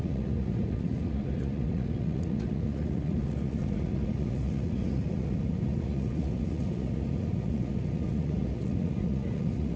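Cabin noise inside an Airbus A320 in flight on approach: engines and airflow make a low, even roar, with a faint steady whine above it.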